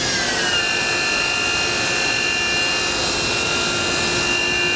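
Daewoo DMV 3016 vertical machining center's CAT40 spindle running at high speed, close to its 7,800 rpm maximum, with a steady high-pitched whine over a hiss. The whine drops in pitch during the first second, then holds steady.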